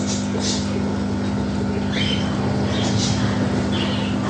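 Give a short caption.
Small birds chirping briefly here and there over a steady low hum.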